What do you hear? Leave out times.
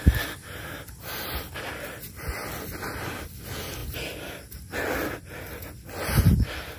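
A man panting heavily while walking uphill, out of breath, with quick, even breaths one after another.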